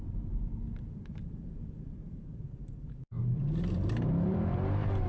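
Mercedes C63 AMG engine heard from inside the cabin, a steady drone while cruising. After a brief break in the sound about three seconds in, it comes back louder under hard acceleration, its note rising and then falling, and eases off near the end.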